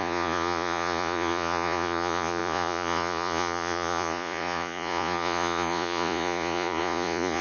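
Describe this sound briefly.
JCB backhoe loader's diesel engine working hard as the front bucket digs and lifts soil.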